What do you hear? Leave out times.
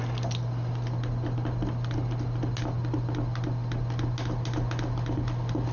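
A small plastic card scraping and clicking along the glued edge of a laptop screen bezel, worked by hand at the adhesive in an irregular run of small ticks and scratches. A steady low hum sounds underneath.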